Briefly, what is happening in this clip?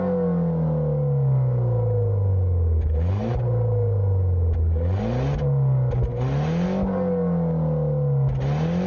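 Citroën DS3 1.6 THP turbocharged four-cylinder petrol engine through its stock exhaust.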